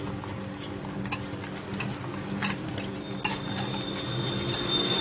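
Wire whisk stirring semolina and curd in a glass bowl, with scattered light clicks as the wires tap and scrape the glass.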